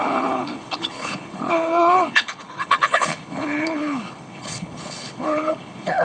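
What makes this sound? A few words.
dog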